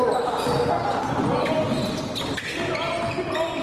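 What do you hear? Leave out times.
A basketball being dribbled on a hardwood gym floor, the bounces ringing in a large gym. Players' and onlookers' voices carry underneath.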